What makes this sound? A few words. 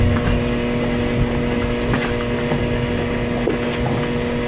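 mains hum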